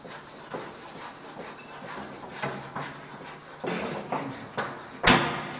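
White chalk scrawled hard and fast across a blackboard: a run of short rasping strokes, about two a second, with one much louder sharp knock near the end.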